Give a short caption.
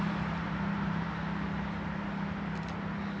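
Lyd1 narrow-gauge diesel locomotive running with its train.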